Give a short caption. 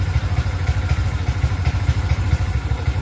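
A small engine running steadily at an even idle-like speed, with a low, fast pulsing throb.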